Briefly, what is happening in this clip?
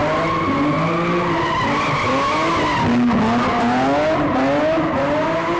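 A pickup truck's engine held at high revs in a burnout, its rear tyres spinning in smoke.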